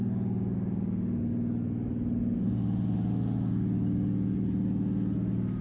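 A car engine idling steadily close by, a low even hum that shifts slightly in pitch about halfway through. It cuts off sharply just before the end.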